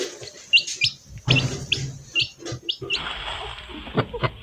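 A young chicken chick peeping: a quick series of short, high calls, each sliding upward. About three seconds in the peeps stop and give way to faint knocks and scratching.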